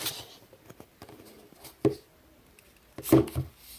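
Handling knocks of hard objects against a tabletop: a single knock about two seconds in, then a quick cluster of two or three knocks near the end.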